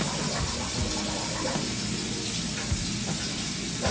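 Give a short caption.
Bathroom sink faucet running steadily into the basin, with a few small knocks.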